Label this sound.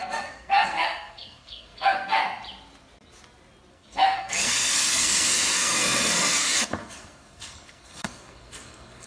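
cordless drill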